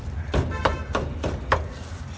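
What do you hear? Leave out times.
Cleaver chopping on a wooden chopping block.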